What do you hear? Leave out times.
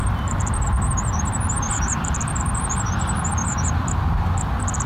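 A very high-pitched insect call.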